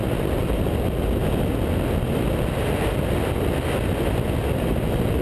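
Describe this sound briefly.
Mazda MX-5 Cup race car's four-cylinder engine running at speed on track, largely covered by a steady, heavy rush of wind buffeting the microphone at the open cockpit. The overall level stays loud and even throughout.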